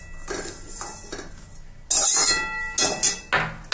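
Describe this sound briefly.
Metal spatula scraping and clinking against an aluminium kadai as fried cashews and raisins are scooped out of the oil. There are several separate scrapes.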